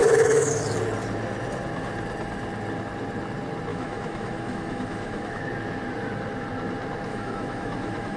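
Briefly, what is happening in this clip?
Small CNC milling machine at work. A steady electric hum runs throughout.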